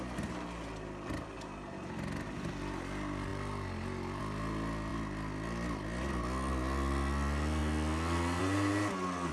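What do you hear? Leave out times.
Yamaha RX-100's two-stroke single-cylinder engine running as the bike is ridden, its revs rising and falling.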